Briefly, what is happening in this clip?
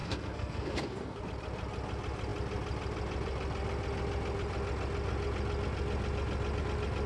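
The diesel engine of a Fendt Farmer 2 DE vintage tractor runs steadily as the tractor drives slowly, heard from the driver's seat right behind the bonnet.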